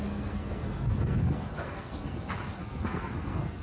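Footsteps in sandals on paving and wooden decking, a light slap about every half second, the loudest about a second in, over low wind rumble on the microphone and a faint steady hum.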